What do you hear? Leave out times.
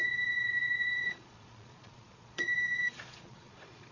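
The Zotek ZT203 pen multimeter's continuity beeper sounds a steady high beep while the test lead is touched to the probe, showing a closed circuit. There are three beeps.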